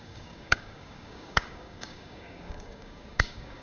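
Slow, steady hand claps, one sharp clap a little more than once a second.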